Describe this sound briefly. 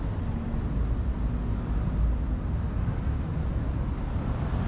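Steady city street traffic: cars and buses running past.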